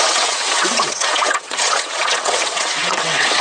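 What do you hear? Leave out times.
Hands mixing meat with a wet spice marinade in a large metal vessel: a steady run of irregular squelching and rubbing strokes.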